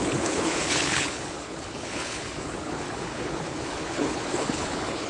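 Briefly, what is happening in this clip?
Choppy Black Sea waves washing and breaking against shoreline rocks.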